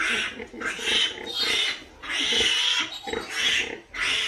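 Nursing piglets squealing in short, loud, high-pitched bursts, about one and a half a second.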